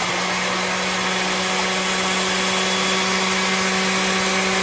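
Kitchen food processor motor running steadily at a constant pitch, blending chickpeas, garlic, lemon juice, olive oil and tahini into a smooth hummus paste.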